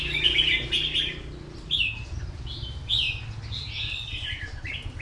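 Several red-whiskered bulbuls in an aviary chirping and calling in short bright phrases, over a low steady hum.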